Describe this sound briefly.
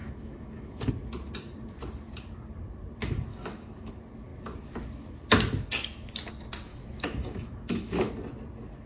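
Screwdriver and hands working on a folding chair's metal frame and plastic front hook: scattered, irregular clicks, taps and knocks of metal and plastic.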